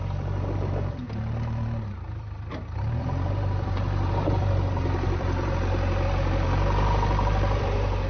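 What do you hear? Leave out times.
JCB 3DX backhoe loader's diesel engine running, its note rising and falling several times as it works the loader bucket under hydraulic load.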